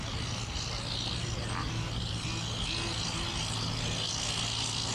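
Heavy diesel water truck's engine running steadily as it drives, with the hiss of its water spray, louder about four seconds in.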